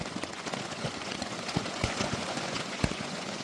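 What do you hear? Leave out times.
Steady rain falling, with many separate drops tapping irregularly close by.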